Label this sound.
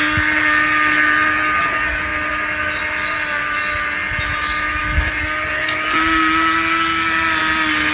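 toy motor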